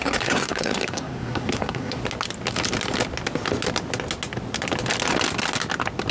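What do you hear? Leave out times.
Clear plastic bags around plastic model-kit parts runners crinkling and rustling as they are handled, in uneven spells broken by short lulls.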